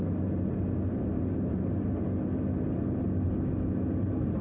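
A moving car's engine and tyres droning steadily at road speed, heard from inside the cabin as a low, even hum.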